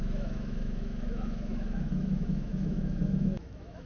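A small engine running steadily close to the microphone: a loud low hum with a rapid, even beat. It cuts off abruptly about three and a half seconds in.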